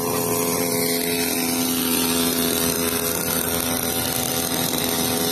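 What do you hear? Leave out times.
Small engine of a children's mini dirt bike running steadily at an even pitch.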